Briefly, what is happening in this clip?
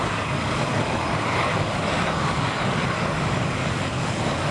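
Engines of a Boliviana de Aviación twin-jet airliner running at high power on the runway: a steady, loud jet rush.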